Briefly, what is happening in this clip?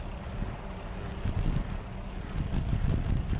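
Steady low rumble of a bicycle ride on a paved path.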